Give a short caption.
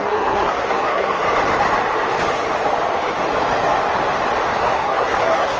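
Passenger coaches of the Kakinada–Mumbai LTT Express passing at speed on the adjacent track, very close: a steady, loud rush of wheels on rail with clickety-clack.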